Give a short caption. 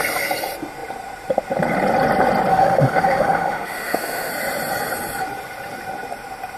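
Scuba diver breathing through a regulator underwater.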